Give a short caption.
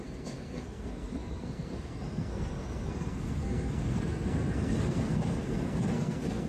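R160B subway train with Siemens propulsion arriving at a station.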